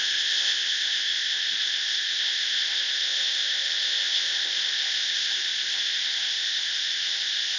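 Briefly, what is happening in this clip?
Steady chorus of insects, an unbroken high-pitched buzz.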